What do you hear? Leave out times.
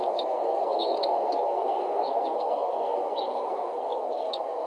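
Outdoor ambience at a bald eagle nest cam.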